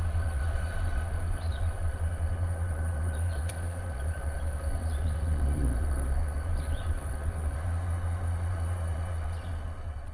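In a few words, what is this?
diesel locomotive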